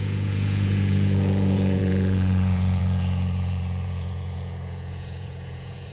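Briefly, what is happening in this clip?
Brumby 600 low-wing light sport aircraft taking off at full power.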